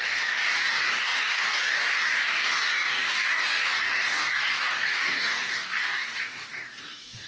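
Concert audience applauding, a dense steady clapping that starts at once and dies away over the last two seconds.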